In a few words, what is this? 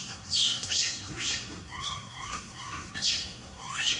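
monkey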